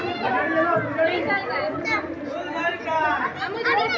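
Chatter of several voices at once, children's among them, talking and calling out.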